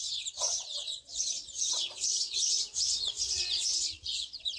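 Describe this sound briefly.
Domestic chicks peeping continuously, a dense stream of short, high cheeps, with an occasional lower cluck from the mother hen.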